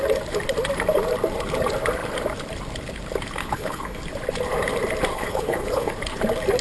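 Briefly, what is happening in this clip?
Muffled underwater water noise picked up by a submerged camera.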